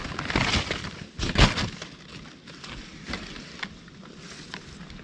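Dry leaf litter and twigs crunching and rustling, in two louder bursts in the first two seconds, then lighter scattered crackles.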